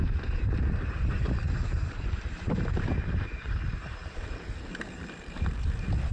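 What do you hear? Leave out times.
Wind buffeting the microphone as a mountain bike rolls fast down a dry, rocky dirt trail, with frequent knocks and rattles from the bike over the rough ground.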